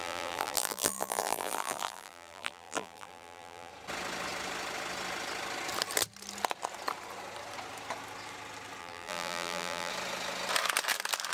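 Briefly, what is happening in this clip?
A car engine running at low speed while a tyre rolls over plastic toys, with about six bursts of sharp plastic cracking and crunching that are the loudest sounds.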